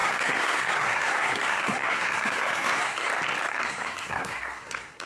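Theatre audience applauding, the clapping fading out near the end.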